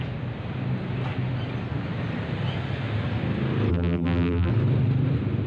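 A motor vehicle's engine running close by, with a low steady hum that swells to its loudest about four and a half seconds in and then eases off, as if driving past.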